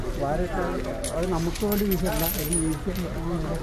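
Metal chains on a captive elephant's legs clinking as it shifts and walks, under people talking.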